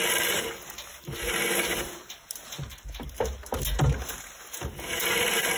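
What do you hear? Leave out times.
Woodland Mills HM122 band sawmill's blade wheel turned slowly by hand, giving three drawn-out squeals with a few knocks between them. The owner doesn't remember the sound from before and puts it down to the blade dragging.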